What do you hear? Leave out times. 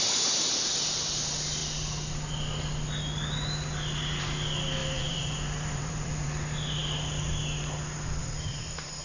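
Tropical rainforest ambience: a steady high insect chorus.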